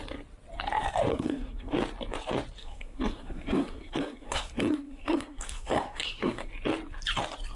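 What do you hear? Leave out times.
Close-up crunching and chewing of ice coated in matcha powder: a dense run of sharp, irregular cracks as the ice is bitten and ground between the teeth.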